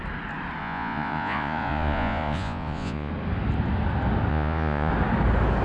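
Road traffic passing: a car's noise swells about a second in and fades, and a low rumble builds near the end.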